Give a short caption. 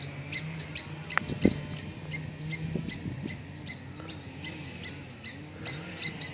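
Lapwings (kiewiets) calling in alarm.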